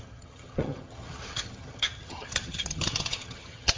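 A hand salt mill twisted in short turns, giving faint crunching clicks and a few light knocks. The mill is sticking and grinding poorly.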